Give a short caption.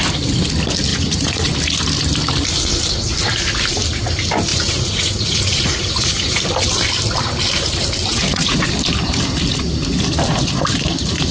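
Water dripping and splashing with many small clicks and ticks as a motorbike is washed down.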